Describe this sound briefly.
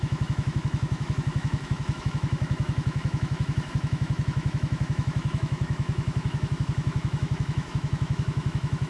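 Suzuki Raider J115 Fi's fuel-injected single-cylinder four-stroke engine idling steadily just after starting.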